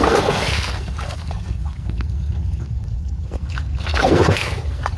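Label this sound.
water splashing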